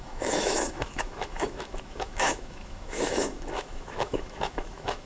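A person eating up close: a few short slurps as strands of food are sucked into the mouth, with wet chewing clicks in between.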